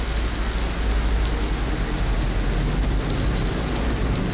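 Slices of pork sizzling on an electric grill plate, a steady crackling fizz, with a steady low hum underneath.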